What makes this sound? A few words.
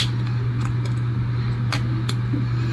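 lock pick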